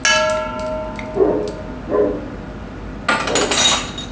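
A spoon clinks against a bowl about half a second in and the bowl rings briefly with a clear tone. Near the end comes a second or so of clattering and scraping as the flour is worked into the potatoes in a stainless steel mixing bowl, the loudest sound here.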